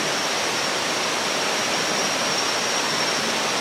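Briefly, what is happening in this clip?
Rocky rainforest river rushing steadily over boulders and through rapids, with a thin, steady high tone above the water noise.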